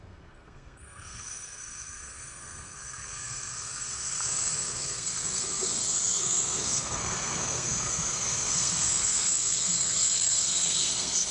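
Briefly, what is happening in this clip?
Two coupled SBB Seehas Stadler FLIRT electric multiple units passing.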